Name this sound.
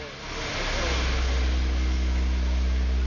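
subwoofer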